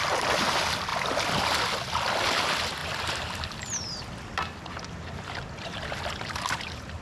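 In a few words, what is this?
water splashing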